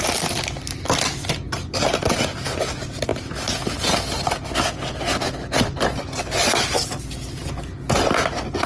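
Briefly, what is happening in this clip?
Cardboard toy box handled and turned in the hands.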